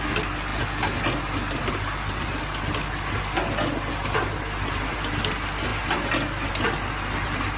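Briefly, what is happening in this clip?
Automatic assembly machine for medical blood bag connectors running: a steady low machine hum under continual irregular clicking and clattering of its pneumatic actuators and plastic parts.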